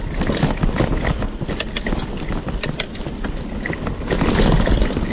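Mountain bike clattering over a rocky trail, with many irregular sharp knocks from the wheels striking stones over a steady low rumble.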